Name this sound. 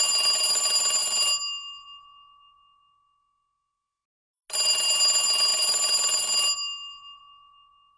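telephone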